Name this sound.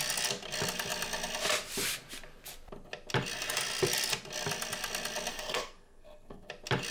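telephone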